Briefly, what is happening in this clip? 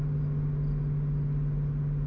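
Ford Shelby GT350's 5.2-litre Voodoo flat-plane-crank V8 running while the car is driven.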